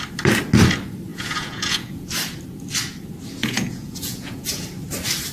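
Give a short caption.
Hand tools and small metal engine parts clicking and clinking as they are handled during engine disassembly.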